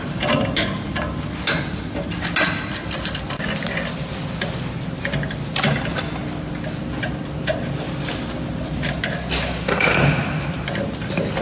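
Scattered knocks and clicks of square wooden blanks and metal fittings being handled while blanks are loaded into an auto-feeding CNC wood lathe, over a low steady hum. The sharpest knocks come about two and a half seconds in and near the end.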